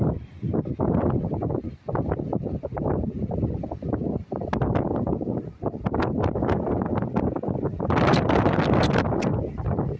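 Wind buffeting the microphone in uneven gusts, with brief lulls, loudest and hissiest near the end.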